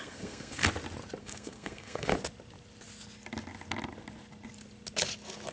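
Thin Bible paper rustling as a hand moves over the open pages, in short crinkles and light taps a few times, over a faint steady hum.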